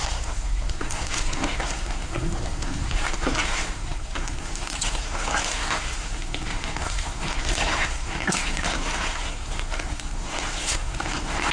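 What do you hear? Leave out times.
Hands squishing, kneading and stretching fluffy slime mixed with small foam beads: a continuous irregular sticky crackling and popping, with a couple of soft thuds as the hands push into the mass.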